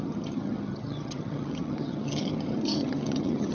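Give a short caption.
Mouth chewing crisp bacon-flavoured Saladix crackers close to the microphone.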